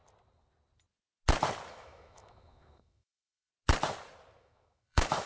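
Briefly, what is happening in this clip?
Single gunshots from a .38 revolver.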